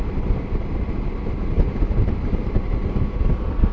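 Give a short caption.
BMW K1600 GTL's inline-six engine revving.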